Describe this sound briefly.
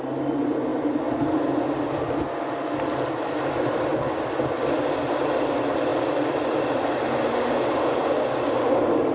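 Car cabin noise.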